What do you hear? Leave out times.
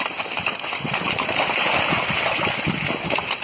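Hooves of a group of weaned steer calves running over wet, muddy ground: a jumble of many quick, irregular footfalls.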